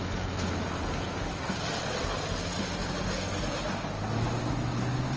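Toyota LandCruiser 80 Series 4.2-litre turbo-diesel engine running at low revs while the vehicle crawls through a rocky creek, tyres splashing through water and over stones. The engine note rises about four and a half seconds in as it climbs out onto the bank.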